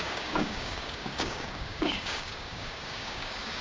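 Steady wind and surf noise, with about four short knocks and thuds in the first half as someone steps about in an old metal dinghy's hull and sits down on its seat.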